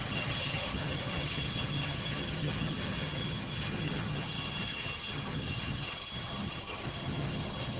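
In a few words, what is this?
jet engine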